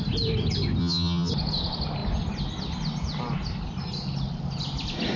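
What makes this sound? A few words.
bird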